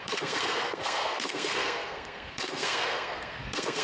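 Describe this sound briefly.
Czech vz. 52 semi-automatic rifle firing 7.62×45 mm surplus ammunition.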